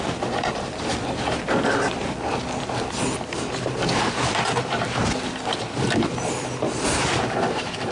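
Scattered small clicks, taps and rustles from hands handling wires, connectors and metal fittings at a gas water heater's burner access door and gas control valve, at irregular intervals.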